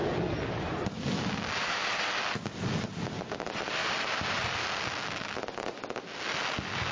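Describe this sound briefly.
Aerial firework shells bursting overhead: many sharp bangs in quick succession.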